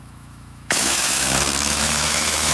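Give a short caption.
Hydro-tilling water jet from a hose-fed spray wand blasting into garden soil around a tomato plant.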